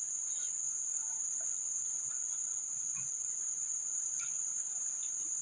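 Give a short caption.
Crickets chirring in a steady high band, with scattered soft clicks and smacks of chewing and of fingers picking food off a banana leaf.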